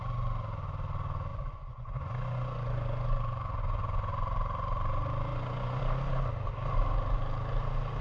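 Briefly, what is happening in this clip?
Motorcycle engine running under way along a lane, its note stepping up and down with the throttle, over a steady rush of wind noise.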